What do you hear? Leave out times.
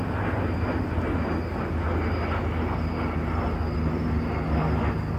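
Aircraft flying unseen above low cloud, heard from the ground as a steady distant rumble.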